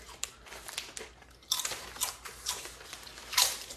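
Potato chips being bitten and chewed, a run of irregular crisp crunches with one louder crunch about three and a half seconds in.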